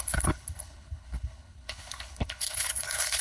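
A trading-card pack's wrapper is torn open and crinkled by hand, a dense crackling that starts about two seconds in. Before it there are only a few faint taps from cards being handled.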